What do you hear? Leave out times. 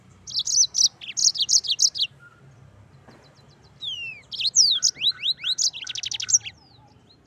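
Yellow-fronted canary (Mozambique finch) singing in rolling phrases.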